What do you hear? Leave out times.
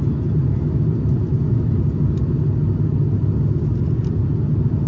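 Steady low rumble of cabin noise inside an Airbus A350-900 on approach, from airflow and its Rolls-Royce Trent XWB engines, heard from a window seat. A few faint clicks sit over it.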